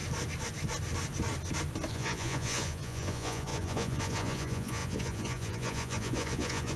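A thin metal spatula being worked under a guitar's fingerboard extension, scraping and rubbing against the wood as it cuts through glue softened by a heat iron. It makes a continuous run of short, scratchy strokes.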